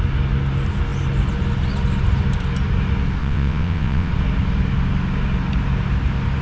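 A steady low mechanical hum, like an engine or motor running, made of several even pitched tones that do not change in level or pitch.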